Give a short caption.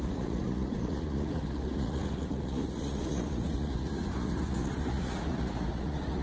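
A freight train's tank cars and covered hoppers roll past, giving a steady sound of steel wheels on the rails.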